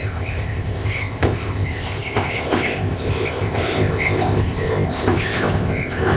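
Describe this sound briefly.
Freight wagons rolling slowly past on the rails: a steady low rumble with scattered clicks of wheels over rail joints and occasional wheel squeal.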